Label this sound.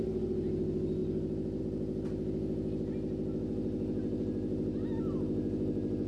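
car engine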